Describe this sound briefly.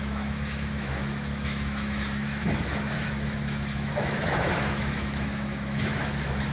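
Steady engine hum of a concrete pump running during a slab pour, with a few sharp knocks.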